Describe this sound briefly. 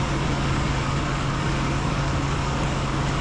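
Helicopter in flight: a loud, steady drone of engine and rotors, a strong low hum over an even hiss, unchanging throughout.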